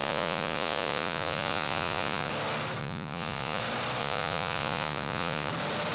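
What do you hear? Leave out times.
Several demolition-derby SUVs and small trucks running and revving at once, a loud, continuous mix of engines rising and falling in pitch.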